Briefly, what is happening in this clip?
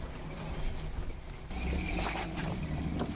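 Toyota FJ40 Land Cruiser's engine running at low revs as the truck crawls over trail rocks.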